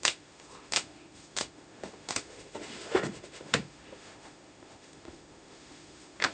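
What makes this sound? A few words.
trading cards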